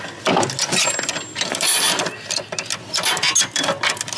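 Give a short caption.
Ratchet strap buckle being cranked: its pawl clicks over the teeth in irregular clicks, with a few louder snaps. The strap is tightening to pull the mower deck's idler pulley arm over against its spring.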